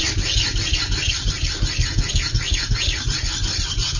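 Santoku blade with an Aogami 1 steel core stroked quickly back and forth across a wet 400-grit Sigma Select II whetstone, a steady rhythmic hissing scrape of steel on stone. These are the last passes on the coarse stone, raising a burr along the edge.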